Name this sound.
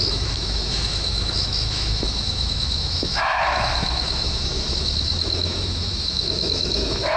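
barking deer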